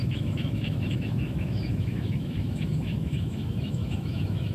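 Paddy-field wildlife chorus: many small calls ticking rapidly and continuously over a steady low rumble, with a few short high chirps.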